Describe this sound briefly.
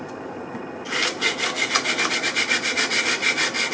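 Sandpaper rubbed by hand over a rusty metal fishing spoon on a wooden board, scouring off rust and old plating. A few light scrapes and taps come first.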